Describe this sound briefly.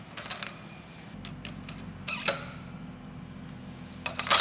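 Steel angular contact bearings clinking and ringing as they are slid down a steel spindle and seated on one another: about seven sharp metallic knocks.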